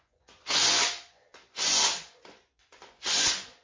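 Cordless impact wrench firing in three short bursts of about half a second each, a little over a second apart, running bolts down on a GM 5.3 LS V8 long block.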